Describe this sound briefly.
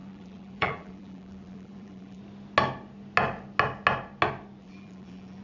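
Glass mixing bowl and whisk knocking as sauce is poured from the bowl: two single knocks.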